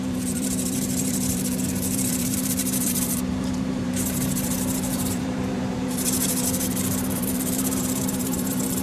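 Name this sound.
hiss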